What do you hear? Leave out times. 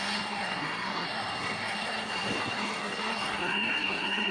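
Empty unit grain train of covered hopper cars rolling along curved track: a steady rumble of wheels and the drone of its GE diesel locomotives.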